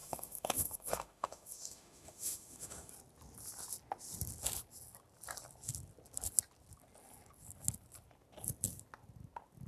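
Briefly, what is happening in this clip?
Dogs, an American Akita puppy and a golden retriever, chewing and biting on the branches of a small bare tree.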